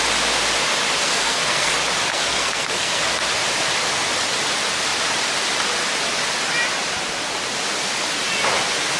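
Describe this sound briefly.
Water pouring over a sloping weir makes a steady rushing hiss.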